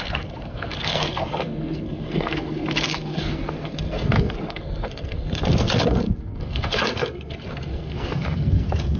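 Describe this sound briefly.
Water sloshing and gurgling against a plastic fishing kayak's hull, with scattered knocks and clicks from gear being handled, over a steady low hum.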